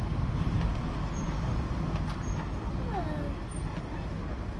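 Western Train heritage tram 733 running slowly along the track, heard from inside its rear saloon car: a steady low rumble of wheels on the rails and the car's running gear.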